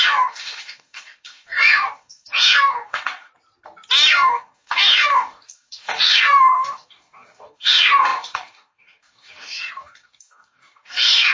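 Young kitten meowing loudly and repeatedly while being bathed, about nine drawn-out, high-pitched cries at roughly one a second.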